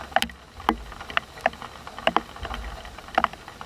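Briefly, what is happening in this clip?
Scattered heavy raindrops striking close by as a thunderstorm moves in.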